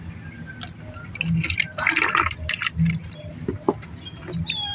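Water poured from a plastic cup into a plastic spray bottle to mix in fungicide powder, splashing and trickling for just over a second, followed by a few light clicks. A cat meows near the end.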